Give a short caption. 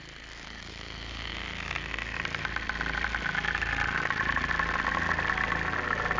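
Film soundtrack swell: a low rumble that grows steadily louder.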